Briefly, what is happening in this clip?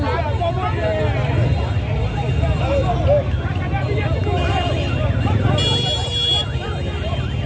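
Street crowd of demonstrators talking and calling out over the low steady running of motorbike engines.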